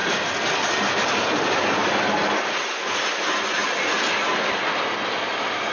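Freight train cars rolling past close by: a steady rumble of steel wheels on the rails, with a quick run of clicks from wheels crossing rail joints in the first second or so.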